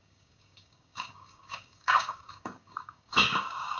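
Fingers squishing and poking a butter slime mixed with clay and crunchy clay in a plastic tub, making soft crackles and squelches. Quiet for about a second, then several short crackles, then a longer stretch of it near the end.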